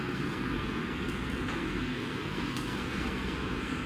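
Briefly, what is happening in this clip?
Steady low rumbling background noise with a few faint light clicks scattered through it.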